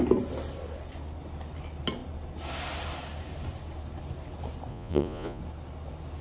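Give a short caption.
Wooden chopsticks and a wooden spoon clacking against stainless steel lunch containers: a few separate knocks.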